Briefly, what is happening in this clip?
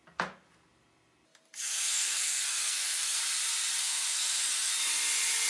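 Two short knocks.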